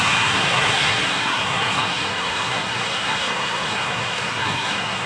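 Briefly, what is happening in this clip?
Road traffic noise.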